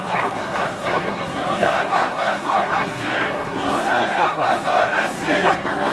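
A large crowd of protesters shouting at once, many voices overlapping into a loud, continuous din.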